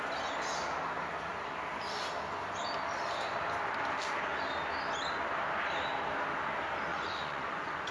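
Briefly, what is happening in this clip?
Morning chorus of many birds chattering at once: a dense, steady din with short, higher chirps scattered through it.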